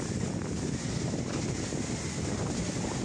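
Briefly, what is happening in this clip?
Baltic Sea surf breaking and washing over a shore of large boulders, with strong wind buffeting the microphone in a steady low rumble.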